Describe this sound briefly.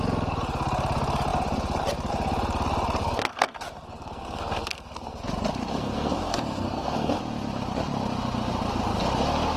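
Dirt bike engine running under changing throttle while riding a rocky trail, its revs rising and falling.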